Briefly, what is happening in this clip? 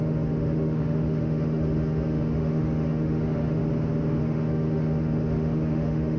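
Bucket truck's engine running steadily at a raised speed to drive the aerial lift's hydraulics while the boom moves.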